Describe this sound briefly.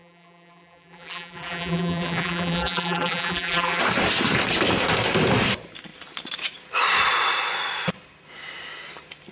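Skateboard wheels rolling on an indoor ramp.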